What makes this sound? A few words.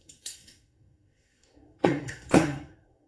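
jigsaw parts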